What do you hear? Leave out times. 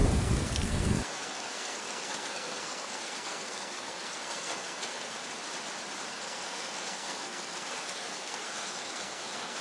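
Heavy hail and rain pelting the ground and surfaces.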